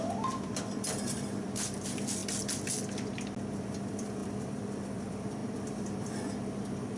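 A commercial fish grill running with a steady hum and hiss, with a few light metallic clicks about a second or two in as fish fillets are laid on its wire rack.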